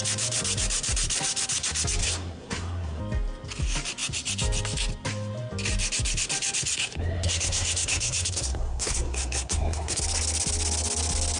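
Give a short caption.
Hand nail file rasping against a sculpted acrylic stiletto nail in rapid back-and-forth strokes, in runs broken by short pauses, as the cured nail's side is shaped.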